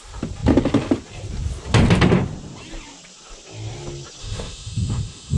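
Pigs grunting in a few short bursts, the loudest about one and a half seconds in.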